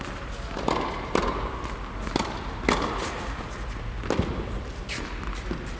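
Tennis ball being struck by rackets and bouncing on an indoor hard court: about six sharp pops spread irregularly over the seconds, echoing in the large hall.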